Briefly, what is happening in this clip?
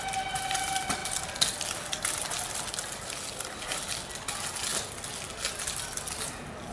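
Two nunchaku being swung and twirled: dense sharp clicking and clacking from the chains and sticks, with a few louder single knocks.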